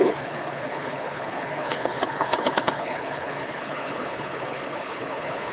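Laser cleaning machine running steadily with a fan-like hum and a faint high whine. A short louder sound comes at the very start, and a quick run of sharp snaps about one and a half to two and a half seconds in.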